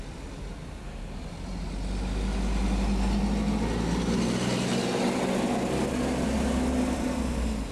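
Garbage truck's diesel engine running alongside in traffic, with road noise, growing louder about one and a half seconds in and dropping away near the end.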